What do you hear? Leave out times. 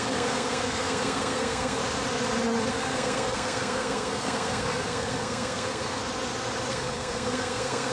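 Honey bees massed on the bottom board of a top bar hive, buzzing as a steady, unbroken hum.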